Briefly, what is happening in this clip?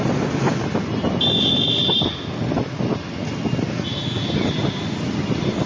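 Motorcycle ride through city traffic: the engine runs steadily under road noise, while vehicle horns give several short toots along the way.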